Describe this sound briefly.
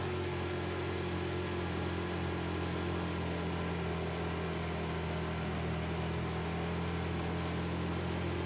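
Yamaha Rhino 450 UTV's single-cylinder engine running steadily under way, heard from the seat, its pitch drifting a little up and down with the throttle.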